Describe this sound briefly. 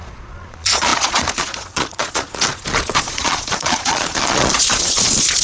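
Axial Early Bronco RC crawler on RC4WD Attitude M/T tires working over rocks: a steady low hum.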